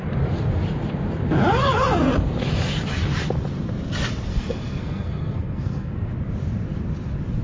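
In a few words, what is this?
zipper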